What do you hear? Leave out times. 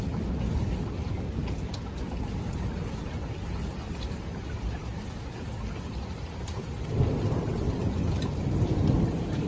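Steady rain on surfaces with rolling thunder.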